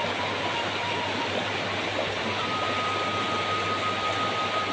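Shallow mountain stream rushing over rocks in small white-water cascades: a steady, even rush of water.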